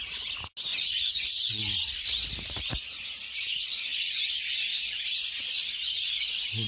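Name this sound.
bird flock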